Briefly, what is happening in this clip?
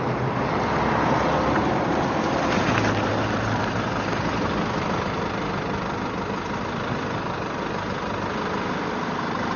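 Steady motor-vehicle engine and road noise with a low hum.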